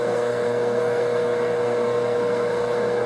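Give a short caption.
Steady hum with water running through a flow visualization table's channel, drawn from the table's pump and flowing water.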